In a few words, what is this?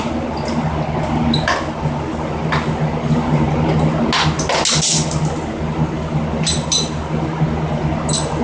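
hand tool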